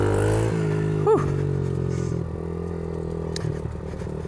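Suzuki DR-Z70 pit bike's small 67 cc single-cylinder four-stroke engine running at low speed under a rider, then easing off and dropping in pitch about two and a half seconds in. About a second in, one short, loud sound falls in pitch.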